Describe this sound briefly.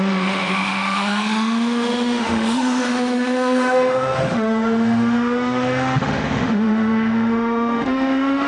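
Rally cars' engines run at high revs through a hairpin, one car after another. The pitch climbs under acceleration and drops sharply at each gear change or lift for braking.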